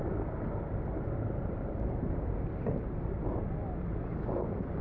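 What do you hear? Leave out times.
Wind blowing across the camera microphone: a steady low rumble with a few faint ticks on top.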